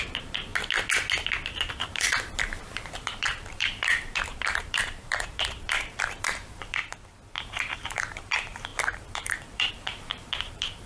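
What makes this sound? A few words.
makeup brush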